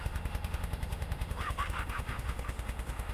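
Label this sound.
engine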